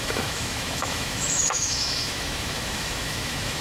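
Outdoor background noise with a bird giving a short falling run of high chirps, and two sharp clicks about a second and just under two seconds in, the second much louder.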